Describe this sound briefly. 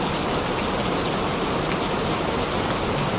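Heavy rain pouring steadily onto a wet street and pavement, a dense even hiss.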